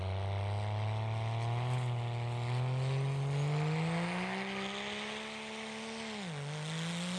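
Diesel pickup truck accelerating hard at full throttle while pouring black smoke, its engine note climbing steadily. It dips briefly at a gear shift about six and a half seconds in, climbs again, and falls away as the truck passes near the end.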